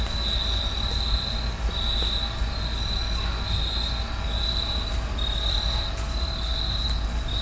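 Insects singing: a steady, high-pitched chorus that swells and dips about once a second.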